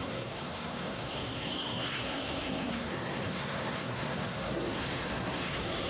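Steady hiss of falling or running water, growing louder near the end, with faint distant voices and two short high chirps.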